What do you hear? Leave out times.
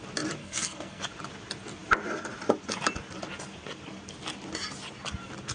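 Forks clinking and scraping against steel plates, with noodles being slurped and chewed.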